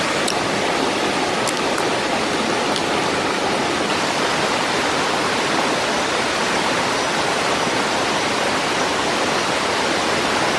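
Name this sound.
stream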